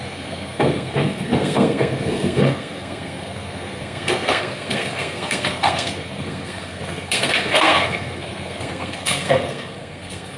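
Kitchen clatter: irregular short knocks and rattles in clusters, loudest about eight seconds in, over a steady low hiss.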